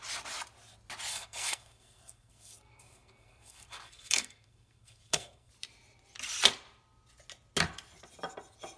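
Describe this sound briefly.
Sandpaper wrapped on a soft sanding sponge rubbing back and forth on a rosewood plane tote horn.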